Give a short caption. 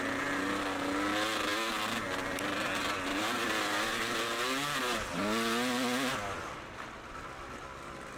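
Motocross motorcycles racing, more than one engine heard at once, repeatedly revving up through the gears and dropping back off the throttle.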